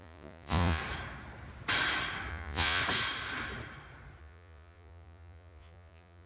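Three loud bangs about a second apart, the last one doubled, each ringing on briefly in the echo of a large warehouse.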